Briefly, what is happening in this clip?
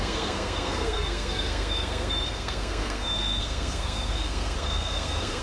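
Low rumble of a motor vehicle on the street, with a high-pitched beep repeating on and off throughout.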